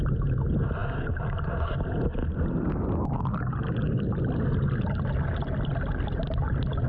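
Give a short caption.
Muffled underwater sound: water noise with the steady low hum of an electric trolling motor running on low.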